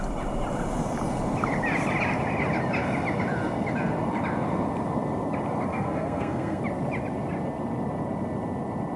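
A flock of birds calling in many short, quick chattering notes from about one and a half seconds in until near the end, over a steady low rush of background noise.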